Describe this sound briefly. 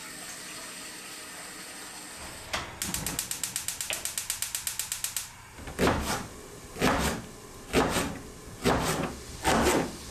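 Kitchen knife slicing through a leek onto a plastic cutting board.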